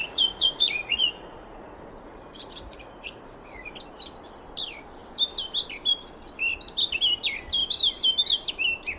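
Several small songbirds chirping and calling in quick, high notes that mostly sweep downward, over a faint steady hiss. The calls thin out after about a second and a half and build up again from about four seconds in.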